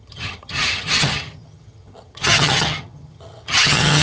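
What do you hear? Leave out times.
Power drill driving a wood screw through a metal coat hook's mounting hole into a wooden board. The drill runs in a string of short bursts.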